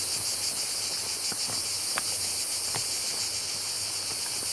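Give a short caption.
Chorus of cicadas shrilling steadily, a dense high-pitched buzz with a fine rapid pulse, with a few faint ticks beneath it.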